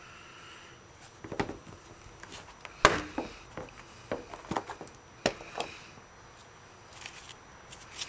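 Hands handling a boxed flashlight and its packaging: irregular sharp clicks and knocks, about half a dozen, the loudest about three seconds in, with a few short rustles between them.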